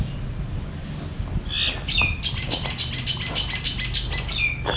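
Birds squawking and chirping in quick, repeated calls that sweep down in pitch, starting a little under two seconds in, over a steady low rumble of wind on the microphone.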